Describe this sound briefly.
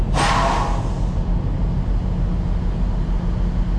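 Steady low engine-like rumble of a vehicle running nearby.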